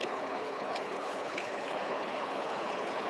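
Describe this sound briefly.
Fishing boat's engine running steadily at low revs under a steady hiss of water and wind, with a few faint ticks.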